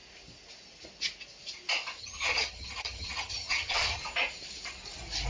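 A door lock being worked and a wooden door opened: a scatter of sharp metal clicks and knocks, the loudest about four seconds in, with a few faint high squeaks.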